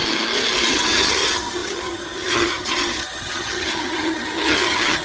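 Motorized equine dental float, driven by a cordless drill, running with a steady motor whine while its rotating head grinds down a horse's teeth. The grinding grows louder in three surges of about half a second as the head bears on the teeth.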